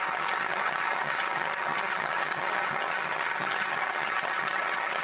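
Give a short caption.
A chamber full of members of parliament giving a standing ovation: many people clapping steadily and without a break.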